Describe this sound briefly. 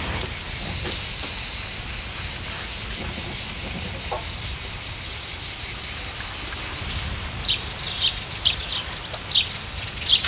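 Small birds chirping outdoors.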